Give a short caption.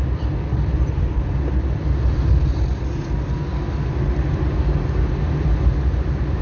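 A car driving on a city street, heard from inside the cabin: a steady low rumble of engine and road noise.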